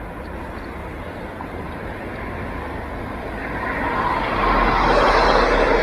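Steady street traffic noise and wind rumble picked up from a moving bicycle. It swells louder about four seconds in and stays up to the end.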